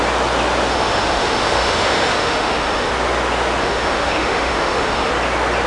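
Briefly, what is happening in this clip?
Steady outdoor ambience with an even hiss of moving air or water.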